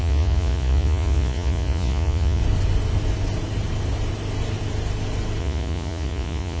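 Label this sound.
rumble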